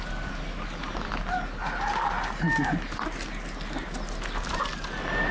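Chickens clucking in short, scattered calls, busiest around the middle, with one sharp click about three seconds in.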